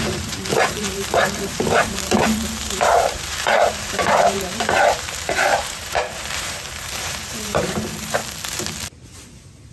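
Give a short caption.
Seafood fried rice sizzling in a frying pan while a metal spatula tosses and scrapes it, with many sharp clicks against the pan.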